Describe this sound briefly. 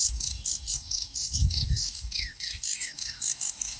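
Small birds calling in reedy wetland.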